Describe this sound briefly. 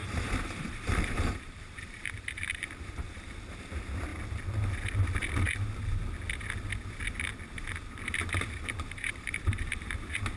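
Wooden dog sled gliding over a packed snow trail: a steady hiss and scrape of the runners on snow with frequent small rattles and knocks from the sled. Wind rumbles on the microphone, swelling and fading.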